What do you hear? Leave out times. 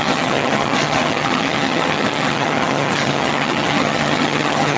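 An 18-litre square tinplate can body line running: a loud, steady din of can-making machinery and conveyors, with scattered sharp clicks and clanks of metal on metal.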